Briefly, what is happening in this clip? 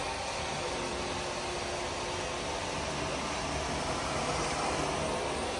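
Carpet-extraction wand, a Vantool 14SS with a hybrid glide head, drawing air and water out of the carpet under strong vacuum as it is worked across the pile.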